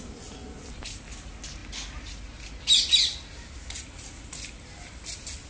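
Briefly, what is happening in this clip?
Birds calling.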